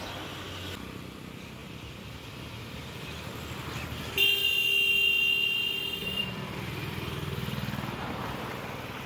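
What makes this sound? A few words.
car horn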